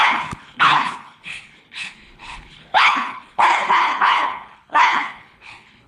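A dog barking over and over in short, sharp barks, about one or two a second, with a few fainter barks in between.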